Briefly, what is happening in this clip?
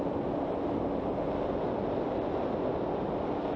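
Bixler 3 RC plane's Turnigy 3542 brushless motor spinning its 10x7 propeller at a steady cruise: an even hum under heavy wind rush on the onboard camera's microphone.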